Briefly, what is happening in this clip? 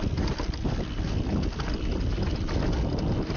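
Mountain bike riding a dirt trail: wind buffeting the microphone over the rumble of the tyres, with frequent clicks and rattles from the bike.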